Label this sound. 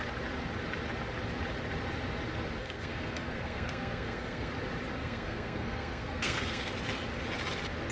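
plastic bag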